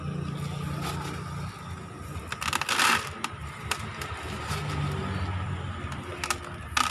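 Spoonfuls of green NPK fertilizer granules dropped into a plastic bucket, rattling in two short bursts, about two and a half seconds in and again near the end, with small clicks of the metal spoon against the bag and bucket between them.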